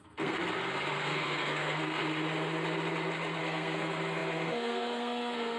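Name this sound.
mixer grinder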